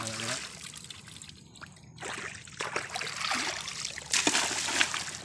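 Shallow seawater splashing and trickling in uneven bursts as people wade and handle a seine net by hand.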